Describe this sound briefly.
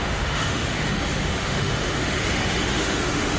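Airbus A330-300's Rolls-Royce Trent 772B turbofan engines running at taxi power: a steady rumble with a faint, even high whine.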